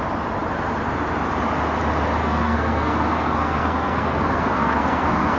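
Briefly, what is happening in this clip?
Road traffic on a city street: motor vehicles driving past.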